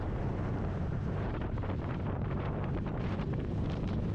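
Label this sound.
motorcycle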